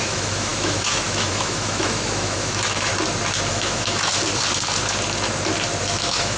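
Pot of coconut-milk curry simmering on a gas burner: small bubbles popping irregularly over a steady hiss and low hum.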